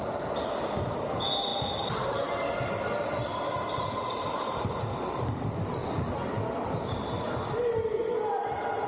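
Basketball game play on a wooden sports-hall floor: the ball dribbled in steady knocks, sneakers squeaking on the court, and players calling out, all with the echo of a large hall.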